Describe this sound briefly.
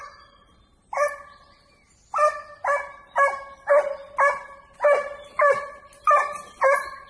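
Segugio hound baying, giving tongue while working a hare's trail.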